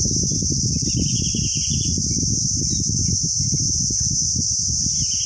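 Fish curry simmering in a kadhai over a wood fire: a dense, irregular low bubbling and popping of the gravy, cooking the masala in the added water. Under it a steady high chirring of crickets, with a short rapid trill about a second in and again near the end.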